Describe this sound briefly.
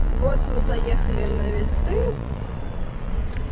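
Iveco EuroStar truck's diesel engine running at low speed, heard from the cab.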